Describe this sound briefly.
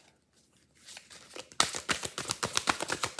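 A deck of affirmation cards being shuffled by hand: rapid papery flicks and riffles of card against card.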